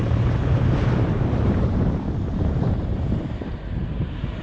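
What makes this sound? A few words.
car engine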